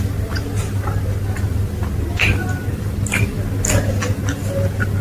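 Close-miked eating sounds: scattered soft clicks and crackles of a person chewing crisp dosa, with one sharper crunch a little before halfway, over a steady low hum.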